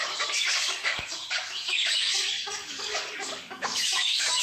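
Chukar partridges calling, a steady run of short repeated notes.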